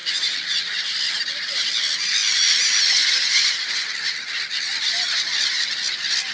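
A large flock of gulls calling all at once, a continuous dense chorus of many overlapping high-pitched calls as they crowd in to feed.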